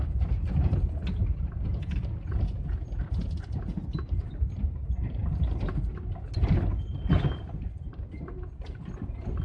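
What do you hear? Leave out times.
GAZelle van driving over a broken, potholed road, heard from inside the cab: a steady low rumble of the van with frequent knocks and rattles as the wheels hit the bumps.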